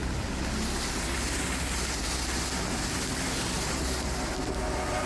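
Steady rushing of floodwater and heavy rain around a car driving through a flooded street, over a constant low rumble with wind buffeting the phone's microphone.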